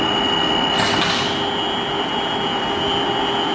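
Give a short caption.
Class X11 electric commuter train standing at a platform: a steady electrical hum throughout.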